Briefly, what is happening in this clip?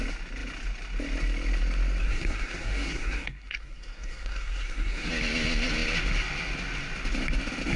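KTM 300 XC two-stroke dirt bike engine revving up and down under hard riding on a rough trail, the throttle opening and closing constantly.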